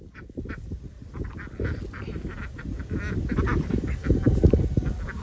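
Domestic ducks quacking over and over in quick short calls, over a low rumble.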